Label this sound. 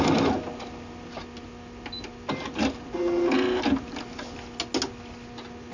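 sewing machine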